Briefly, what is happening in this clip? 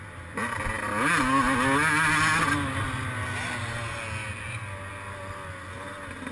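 Yamaha YZ125's single-cylinder two-stroke engine being ridden hard, revving up and dropping off again and again through the lap, with wind rush on the helmet-mounted microphone and frequent short thumps.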